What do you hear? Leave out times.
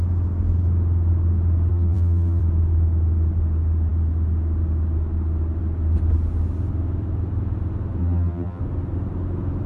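Ford Focus RS cruising at about 50 mph, heard from inside the cabin.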